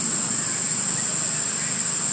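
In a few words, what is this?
insects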